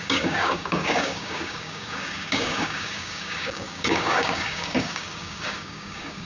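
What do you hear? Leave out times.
Spoon stirring and mashing spiced potato filling in a frying pan, with irregular knocks and scrapes of the spoon against the pan over a faint sizzle.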